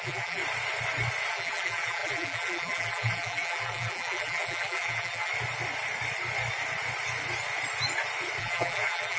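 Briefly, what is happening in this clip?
Semi-tractor's diesel engine idling steadily.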